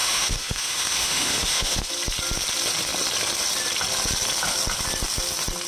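Salmon steaks sizzling in olive oil in a nonstick frying pan over a moderate flame, a steady hiss with scattered crackles. A slotted spatula scrapes and taps against the pan as the pieces are moved.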